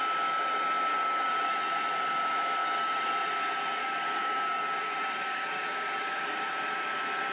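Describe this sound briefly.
A handheld hot-air blower running steadily, drying wet paper: a constant rush of air with a steady high whine from its motor.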